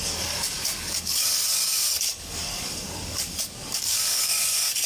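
Industrial sewing machine stitching in two bursts of about a second each, with clicks of the mechanism between them, over a steady low hum.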